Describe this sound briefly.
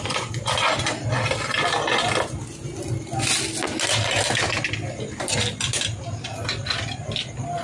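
Scattered clicks and light taps of copper wire leads and a wire spool being handled on a workbench.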